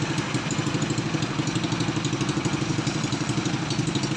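Motorcycle engine idling close by with a steady, fast putter, over street traffic.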